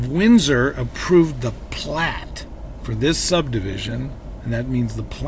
Windsor, CO, USA - Fracking Tour
A group of journalists visits a neighborhood built beside oil fracking wells.
9 November 2018, ~11:00